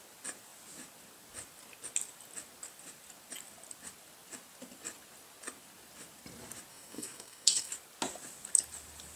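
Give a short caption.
People biting and chewing food close to the microphone: a steady run of small mouth clicks and smacks, with a few louder bites standing out.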